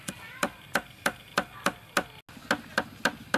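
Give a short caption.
Metal cleaver chopping red chilies on a chopping board.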